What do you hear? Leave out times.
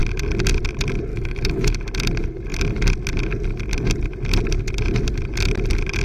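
Wind rushing over a bicycle-mounted camera's microphone, with tyre and road noise from riding on tarmac and frequent small knocks and clicks.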